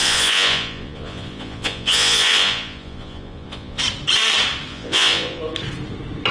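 Cordless drill-driver running bolts into an engine oil pan in four short bursts, each a whine that rises as the motor spins up and then cuts off. A single click follows near the end.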